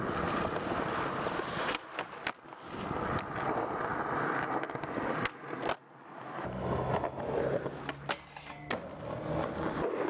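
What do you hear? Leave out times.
Skateboard wheels rolling over concrete and paving with a steady gritty rumble.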